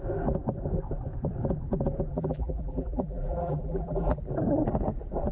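River current heard underwater: a steady low rush of flowing water with many small, irregular clicks and ticks.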